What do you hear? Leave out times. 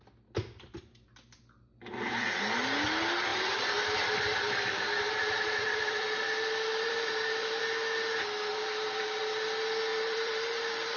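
NutriBullet Rx blender motor spinning up and running steadily, blending green peas and carrots.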